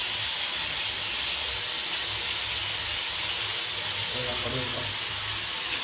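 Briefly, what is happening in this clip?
Chopped pork sizzling steadily in hot oil in a wok.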